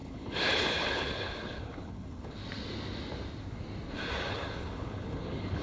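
A person's slow, deep breaths in and out, taken twice while holding a stretch: faint, soft breathing sounds, the first, starting about half a second in, the loudest.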